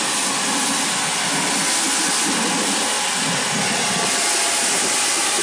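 Kärcher electric pressure washer running steadily, its water jet hissing under the rotary patio-cleaner head as it is pushed across wet paving slabs.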